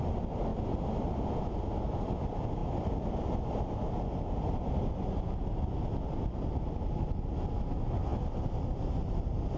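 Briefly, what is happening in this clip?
Steady wind rush on the microphone of a motorcycle at road speed, with the Suzuki GSX-S750's inline-four engine running underneath as a faint hum that rises and falls.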